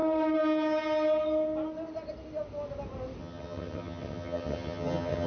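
Mumbai suburban electric train's horn sounding one long steady blast that stops about one and a half seconds in, followed by the rumble of the moving carriage.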